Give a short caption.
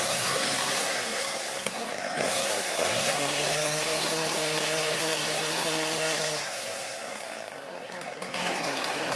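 Sachs-Dolmar 105 two-stroke chainsaw running just after being pull-started on its first run after restoration. It is revved up and down again and again, dropping back toward idle between blips.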